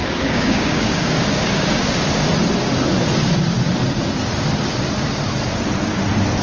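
Steady hiss of rain with bicycle tyres on wet pavement, heard from a moving bike.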